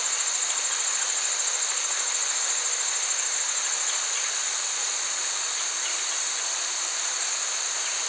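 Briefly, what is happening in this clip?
A chorus of insects trilling steadily at a high pitch.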